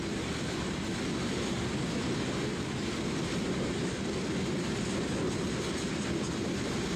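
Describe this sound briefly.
Covered hopper cars of a sand train rolling past, a steady wheel-on-rail noise that holds even throughout.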